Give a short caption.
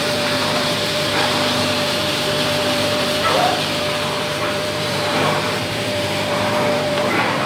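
A gas-fired drum coffee roaster running with a steady hum and a held whine from its drum motor and blower, loaded with green coffee beans. Occasional knocks and scrapes come from the metal sample trier being worked in the drum front.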